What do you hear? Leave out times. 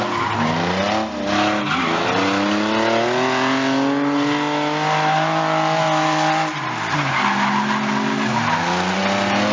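Nissan 350Z's V6 engine revving up and down over and over while drifting, with its rear tyres squealing and skidding on the asphalt.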